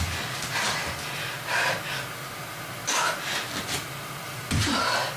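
A woman breathing hard from exertion during a bodyweight workout: a few short, sharp, gasping exhales spaced a second or so apart, the loudest near the end.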